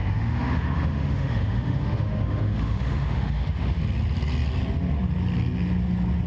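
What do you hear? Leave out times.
Demolition derby car's engine running loud, its revs rising and falling again and again, heard through a camera mounted on the car.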